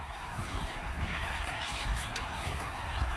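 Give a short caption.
Outdoor ambience while walking along a grassy path: soft footsteps and rustle.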